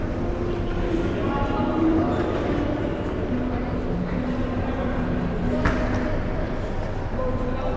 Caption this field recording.
Kattowitz, Katowice Dworzec, man station, hall ambience at night, people exercising on a public piano, (Sony PCM D50, Primo EM172)